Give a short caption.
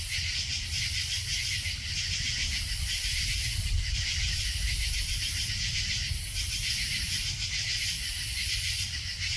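Night insect chorus.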